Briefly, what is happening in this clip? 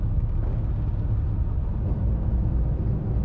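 Steady low drone of the fishing boat's engine running.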